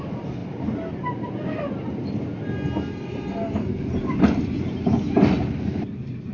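Kutojaya Selatan passenger train running on the rails: a steady rumble with wheel clatter, and two louder clanks about four and a half and five and a half seconds in.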